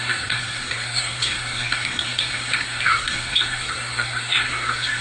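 Budgerigar chirping and chattering in short, irregular chirps, over a steady low hum.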